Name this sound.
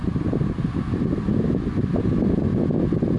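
wall fan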